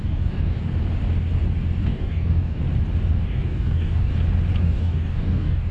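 Wind buffeting the microphone, a steady low rumble over open water.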